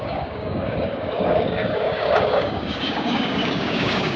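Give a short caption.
A military fighter jet flying past low overhead.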